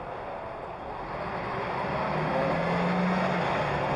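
A motor vehicle passing: a broad engine and road noise with a steady low hum, swelling over the first three seconds and easing near the end.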